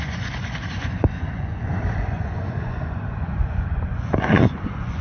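Wind rumbling on the microphone, with a sharp click about half a second in and a short run of clicks and knocks near the end as the plastic gold pan and its pebbles are handled.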